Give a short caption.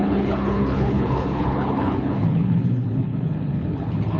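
A loud, steady low droning rumble with indistinct voices mixed in: the ambient soundscape of a walk-through haunted-house attraction.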